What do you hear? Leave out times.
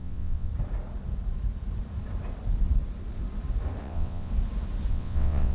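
Strong wind buffeting the microphone, a heavy, gusting low rumble, with a faint steady hum underneath.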